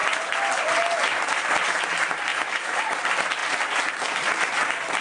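Audience applauding steadily, with a couple of short voice calls from the crowd.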